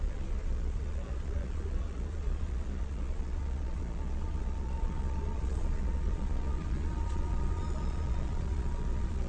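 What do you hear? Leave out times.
Inside a Volvo B12BLE low-entry bus under way: the steady low drone of its rear-mounted 12-litre six-cylinder diesel and road noise, heard from the rear seats.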